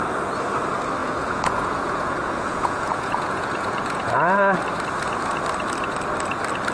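Steady outdoor background noise with a few light clicks of a spinning reel and rod being handled, and a man's short exclamation, rising in pitch, about four seconds in.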